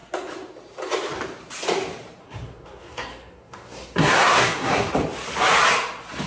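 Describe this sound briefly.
Irregular rubbing and scraping strokes against wallpaper on a wall.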